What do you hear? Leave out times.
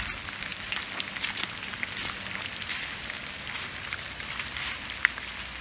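Steady rain falling on wet, leaf-covered ground, many small drop ticks over a low rumble.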